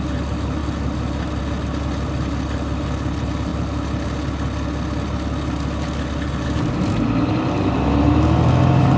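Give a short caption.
Caterpillar C13 diesel of an MCI D4500CL coach, heard from inside the cabin, running with a steady low drone.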